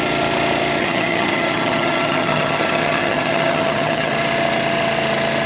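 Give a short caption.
Engine of a ditch-digging machine running steadily.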